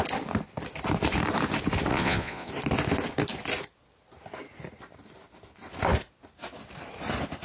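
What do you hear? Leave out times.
Packaging on a book box being torn and crinkled open by hand: a few light clicks.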